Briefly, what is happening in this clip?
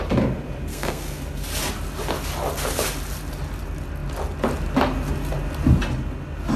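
Kitchen handling sounds: scattered knocks and clicks of utensils and objects being picked up and set down.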